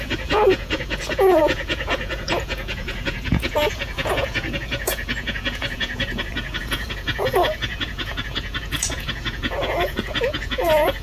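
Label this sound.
puppy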